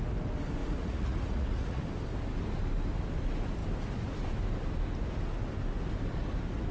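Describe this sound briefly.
Choppy river water washing steadily against a pier, with wind blowing on the microphone throughout.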